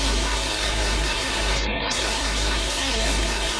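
Steady electrical hum from a public-address system: a constant buzzing drone of several even tones with a light hiss behind it.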